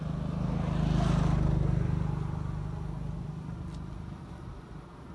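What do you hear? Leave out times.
A motor vehicle driving past.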